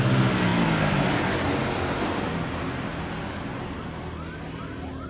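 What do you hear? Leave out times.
A motor vehicle passes close by, its engine note dropping in pitch as it goes, with tyre noise.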